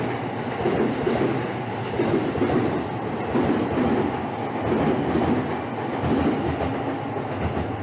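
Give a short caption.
A passenger train passing close by, its wheels clacking in a steady rhythm over the rail joints.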